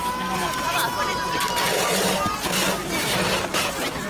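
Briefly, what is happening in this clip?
Children's and adults' voices chattering in the background, with short crunches and scrapes of snow being scooped by a plastic snowball maker.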